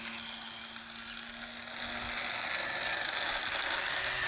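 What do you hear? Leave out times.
Wind buffeting the microphone.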